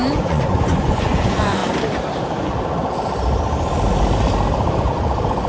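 Engines of a slow-moving convoy of SUVs running steadily, with indistinct voices in the background.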